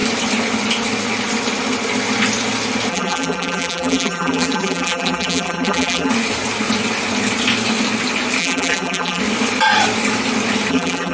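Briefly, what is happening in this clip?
A spatula stirring potato pieces through an onion-and-spice mixture in a frying pan, with a steady sizzle and scattered knocks and scrapes of the spatula against the pan.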